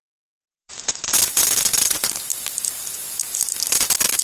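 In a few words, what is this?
drill bit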